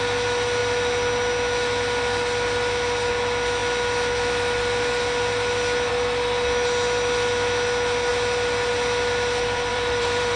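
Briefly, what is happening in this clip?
A couple of sharp knocks.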